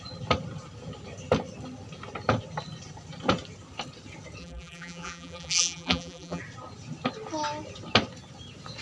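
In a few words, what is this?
rice thresher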